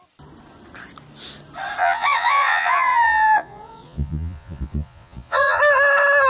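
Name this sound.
rooster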